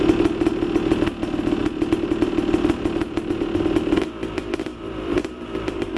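Handheld electric grinder cutting into a steel motorcycle drive chain: a steady motor whine with dense crackle from the wheel biting the metal. It eases off slightly a little past the middle.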